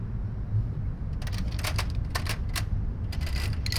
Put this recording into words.
the sound of "fortune" lockers that are here attached by hundreds of couples at the fence that secures the railway track. trains passing the iron rhine bridge in the afternoon. soundmap nrw - social ambiences and topographic field recordings